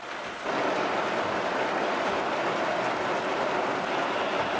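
Steady rushing noise heard inside a car in a heavy rainstorm, jumping suddenly louder less than a second in and then holding steady.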